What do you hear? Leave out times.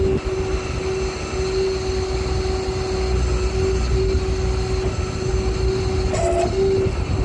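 Crane running while it moves a forklift mast's lift chain hanging from its hook: a steady whine over a low rumble.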